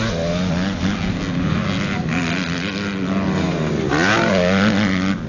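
Motocross dirt bike engines revving hard as riders take a jump, the pitch rising and falling with the throttle, with a sharper surge of revs about three and a half seconds in.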